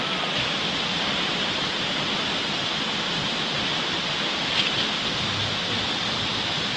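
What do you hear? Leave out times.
Small waterfall pouring into a rock pool: a steady rush of falling water.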